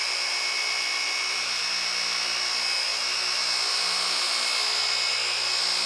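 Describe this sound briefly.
Griot's Garage dual-action orbital polisher running steadily at speed 4 to 5, working correcting cream into car paint with a foam pad; its low hum wavers as it is moved over the panel.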